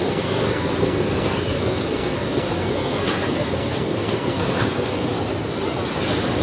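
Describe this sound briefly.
Empty ore train of steel gondola wagons rolling past at speed: a steady rumble of wheels on the rails, with scattered clicks and clanks.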